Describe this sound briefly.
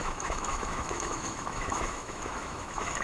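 Haibike SDURO e-mountain bike riding fast downhill on a dirt trail strewn with dry leaves: steady tyre noise and rattling from the bike, with sharp knocks over bumps.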